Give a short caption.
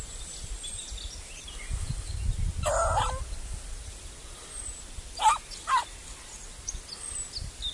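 A dog barking in short bursts, about six barks in three groups, with gusts of wind on the microphone and faint bird chirps between them.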